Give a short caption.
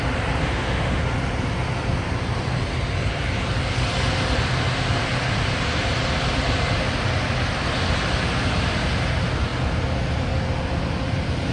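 Steady low drone of a ferry's engines and ventilation machinery heard on the open deck, an even rushing hum with a few faint steady tones in it.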